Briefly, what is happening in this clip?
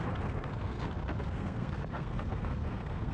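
Wind buffeting the microphone of a car driving at speed, over a steady low rumble of road and tyre noise.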